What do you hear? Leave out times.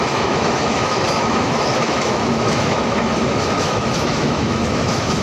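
Passenger train running at speed through a tunnel, heard from an open carriage door: a loud, steady rush of wheels on rails, with a faint steady high whine running through it and occasional clicks.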